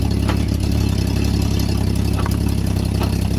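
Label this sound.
truck engine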